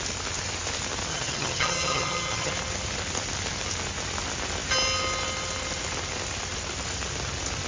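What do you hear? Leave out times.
Heavy rain pouring onto stone paving, a steady hiss of water.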